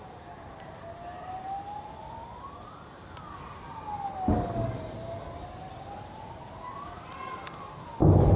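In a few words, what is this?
siren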